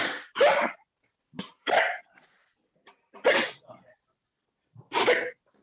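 A person's short, forceful exhalations, sharp 'ha'-like bursts of breath, about five at irregular intervals. They are the breath let out to sell sword fakes with body tension.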